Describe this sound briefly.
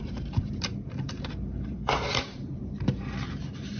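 Small plastic clicks and handling noises from a Sony Walkman cassette player as its buttons are pressed, the cassette door is opened and the tape is lifted out, over a faint steady hum.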